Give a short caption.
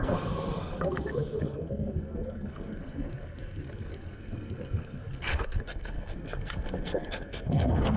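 Scuba regulator breathing underwater: irregular gurgling bursts of exhaled bubbles.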